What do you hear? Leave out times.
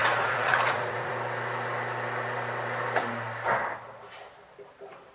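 Metal lathe running with the threaded workpiece spinning in the chuck: a steady mechanical hum with a gear whine.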